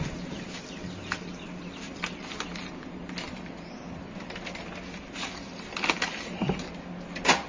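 Plastic detergent sachet crinkling and rustling in scattered short bursts with light taps, as detergent powder is poured into a tub of water; the loudest crinkle comes near the end.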